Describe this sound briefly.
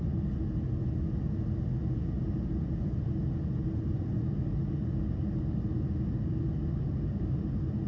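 Steady cabin roar inside a Boeing 747-400 in flight: the jet engines and rushing airflow heard through the fuselage, a dense low rumble with a steady hum.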